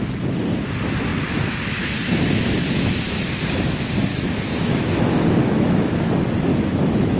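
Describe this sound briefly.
Waves breaking and washing on a shingle beach, rising and falling, with wind buffeting the microphone.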